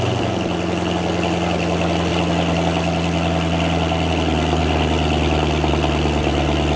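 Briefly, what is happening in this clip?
2015 Corvette Z06's supercharged 6.2-litre LT4 V8 starting through a Corsa Extreme exhaust with X-pipe.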